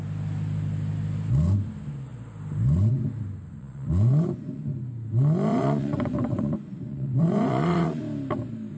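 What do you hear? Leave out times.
BMW 550i V8 on a straight-piped exhaust, revved repeatedly at a standstill.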